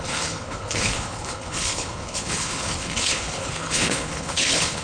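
Footsteps through dry leaf litter on the forest floor, about one step every three-quarters of a second, the loudest near the end.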